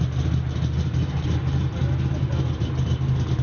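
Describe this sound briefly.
LS V8 engine in a Toyota AE86 Corolla idling through a loud new exhaust system, a low, steady idle with a fast pulsing beat.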